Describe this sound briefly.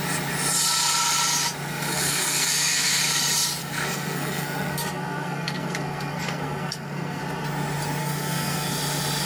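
Wood lathe running with a steady hum while a gouge cuts the spinning zelkova bowl, the cuts coming as long spells of hissing and scraping.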